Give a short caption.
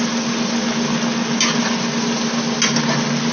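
Lo mein noodles and vegetables sizzling in a frying pan with chicken stock while being stirred with a fork.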